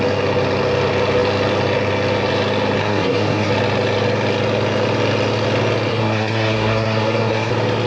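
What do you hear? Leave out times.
Heavy truck engines running hard and steady under load as an M35 army cargo truck and two Ford Power Stroke diesel pickups pull against each other in a tug of war.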